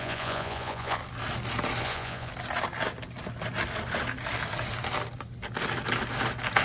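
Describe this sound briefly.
Broken ceramic tile pieces being stirred and sifted by hand, clinking and rattling against each other in a dense, continuous clatter with a few brief pauses.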